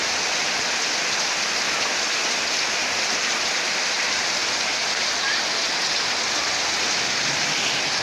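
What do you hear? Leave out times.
Heavy rain pouring down steadily on the bare earth of a yard, a dense even hiss of rain.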